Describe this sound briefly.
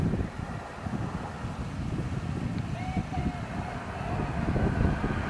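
Wind buffeting the microphone in uneven low rumbles.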